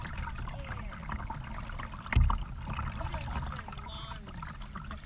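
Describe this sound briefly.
Kayak paddling on a creek: water splashing and trickling off the paddle over a steady low rumble, with about five sharp knocks spread through.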